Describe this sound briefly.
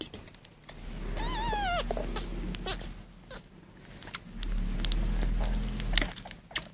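Newborn sphynx kitten suckling at a bottle teat.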